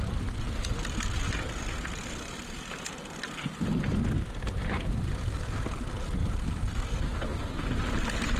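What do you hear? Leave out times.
Mountain bike tyres rumbling over a rocky dirt trail on a fast descent, with wind noise on the camera microphone and scattered sharp clicks and knocks from stones and the bike.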